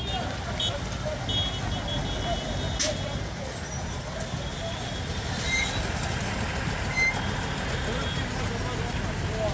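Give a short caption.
Engines of a slow-moving military convoy, an armoured vehicle and pickup trucks, running with a steady low rumble, mixed with crowd voices and a few short high-pitched tones.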